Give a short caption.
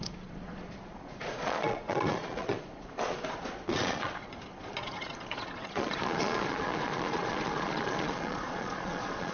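Dessert preparation in a kitchen: scattered knocks and clinks of utensils and containers, with liquid being poured.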